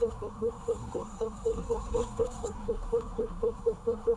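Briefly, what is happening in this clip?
BMW's rear parking sensors beeping while reversing.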